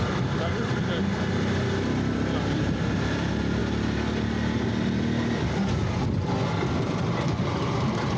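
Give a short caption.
A motor vehicle's engine running steadily, with road noise and indistinct voices.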